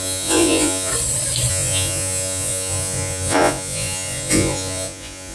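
Ring samosas deep-frying in oil kept on a slow flame: a steady, gentle bubbling hiss. Twice, about three and a half and four and a half seconds in, there is a sharp click from the slotted metal spoon as the samosas are turned.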